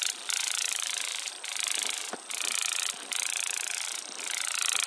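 Grasshoppers clicking: long runs of rapid, dry, high-pitched clicking, nearly constant, broken by short pauses every second or so.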